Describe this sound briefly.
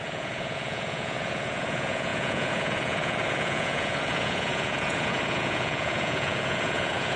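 Heavy Iveco tractor unit's diesel engine running as it hauls a 250-tonne load at walking pace, under the chatter of a crowd of onlookers.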